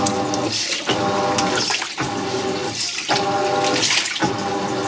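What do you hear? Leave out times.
Haier top-load washing machine agitating a heavy, overloaded load of towels in water: the wash plate drives back and forth in quick, even strokes, the motor humming on each stroke over steady water sloshing.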